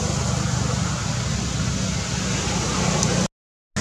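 Steady outdoor background noise with a low rumble and no clear single source. It drops out to silence for about half a second around three and a half seconds in, then resumes.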